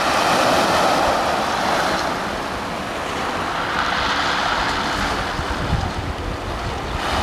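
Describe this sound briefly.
Small waves washing onto a pebble beach.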